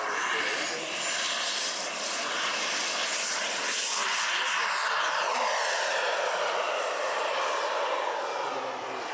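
Turbine engines of a large scale RC Airbus A330-200 model jet at full power on take-off: a high whine climbs in pitch over the first couple of seconds over a broad jet rush. It is loudest about four to six seconds in as the model lifts off and passes, then fades as it climbs away.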